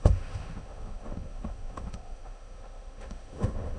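A dull knock just after the start, then scattered faint clicks and taps, and another knock a little after three and a half seconds.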